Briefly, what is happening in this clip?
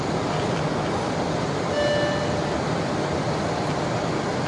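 Steady cabin noise of a Boeing 747-8I on final approach with flaps extended: airflow and engine noise heard from a window seat behind the wing.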